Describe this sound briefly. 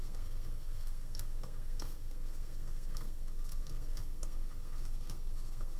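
Stylus tapping and scratching on a drawing tablet while handwriting, a string of irregular light clicks over a steady low hum.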